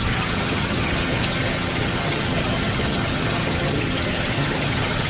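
Aquarium water circulation: water pouring and splashing steadily into the tank, over a steady low hum.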